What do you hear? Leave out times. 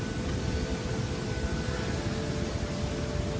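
A steady low rumble with a faint hum above it, like a distant engine drone.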